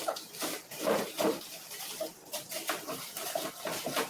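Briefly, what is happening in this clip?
Frozen sacolés (ice pops in plastic bags) being grabbed from a freezer shelf. There is an irregular run of crinkling plastic and small knocks as the hard frozen pops clack together.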